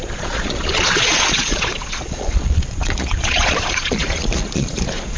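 Water splashing as a hooked largemouth bass thrashes at the surface and is grabbed by the lip, over wind buffeting the microphone.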